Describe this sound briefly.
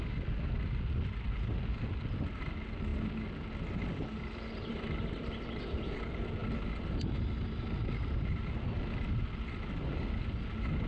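Wind noise on a GoPro's microphone on a moving bicycle, over the rolling of its tyres on an asphalt cycle path, with a faint steady hum underneath.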